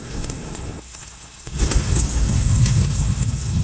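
Sliced onions and garlic sizzling as they fry in hot oil and ghee in a stainless steel pot. The sizzle gets louder about two seconds in.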